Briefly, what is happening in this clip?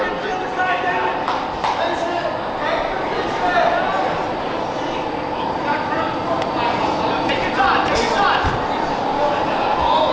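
Many people shouting and talking over one another, with no single voice clear.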